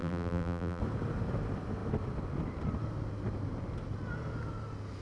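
Suzuki V-Strom motorcycle running steadily on the road, its engine hum mixed with wind rush on the microphone, growing a little quieter near the end.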